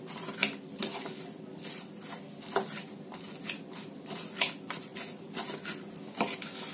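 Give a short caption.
Wooden spatula stirring a chunky mix of raw karonda pickle in a bowl, with frequent clicks and scrapes as it knocks against the bowl. A faint steady hum runs underneath.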